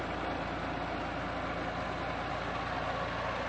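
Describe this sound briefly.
New Holland Ghazi tractor's diesel engine running steadily under load, turning a belt-driven line shaft for two tubewell pumps, with water gushing from the delivery pipe.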